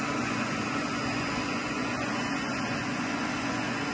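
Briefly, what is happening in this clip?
York YMC2 magnetic-bearing centrifugal chiller running on its variable-speed drive, a steady machine hum and hiss with several high steady whining tones. The compressor motor is turning at about 249 Hz, pulling the chilled water temperature down.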